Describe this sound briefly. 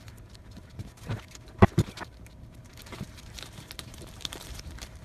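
Gloved fingers pressing and smoothing epoxy putty around a branch set on a wooden board: faint rubbing and scattered light taps.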